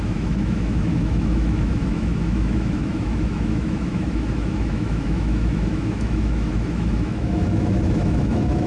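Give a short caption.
Boeing 777-200 engines heard from inside the cabin.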